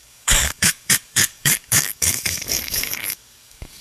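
A man laughing into a close microphone in short, breathy bursts with little voice, about seven in quick succession, trailing off into softer breaths.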